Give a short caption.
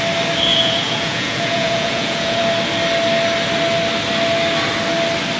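Steady drone of electric air blowers keeping inflatables up, with a low hum and a constant thin whine throughout, under the distant voices of children at an indoor inflatable play centre.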